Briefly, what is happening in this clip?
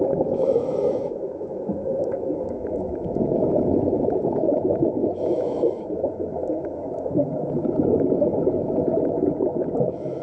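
A scuba diver's regulator breathing underwater.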